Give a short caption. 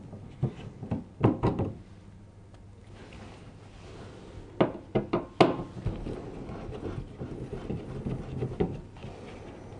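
Hand screwdriver undoing the screws of a tumble dryer's plastic heater cover.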